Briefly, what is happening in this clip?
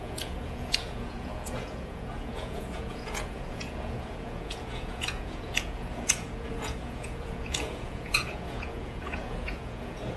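Cutlery clicking and tapping on a plate while eating, about a dozen sharp light clicks at irregular intervals over a low steady hum.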